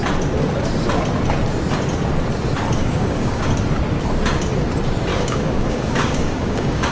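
Industrial machinery running: a steady low rumble with repeated mechanical strokes, each a short clank with a hiss, coming about once or twice a second at an uneven beat.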